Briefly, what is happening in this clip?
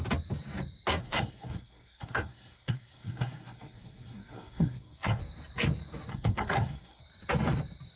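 Hand tools cutting and knocking on sheet metal while a round hole is opened in a metal-clad house wall.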